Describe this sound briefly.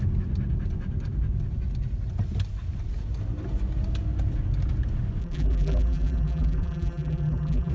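Car road noise heard from inside the cabin: a steady low rumble of the engine and tyres on a wet road, with a few faint clicks.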